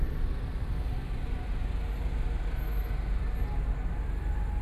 左營區菜公里, Kaohsiung City - soundwalk
Traffic Sound, Walking towards market orientation, Fireworks sound, Traditional temple festivals
Sony PCM D50+ Soundman OKM II
Zuoying District, Kaohsiung City, Taiwan, 15 June 2014, 18:08